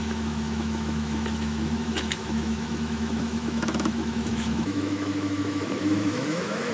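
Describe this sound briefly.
Steady mechanical hum of a running motor, with a few faint clicks.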